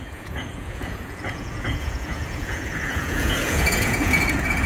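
A small car driving past close by, its tyre and engine noise swelling to a peak about four seconds in.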